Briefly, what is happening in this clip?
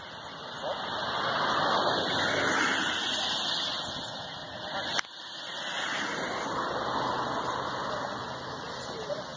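Outdoor noise by a highway with indistinct voices and a road vehicle going by.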